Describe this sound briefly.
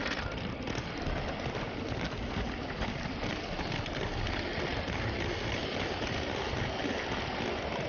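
Scattered sharp clicks and knocks.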